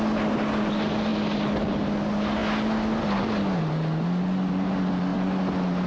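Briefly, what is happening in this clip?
Yamaha GP1800R SVHO jet ski's supercharged four-cylinder engine running at steady throttle under way, over a steady rush of wind and water.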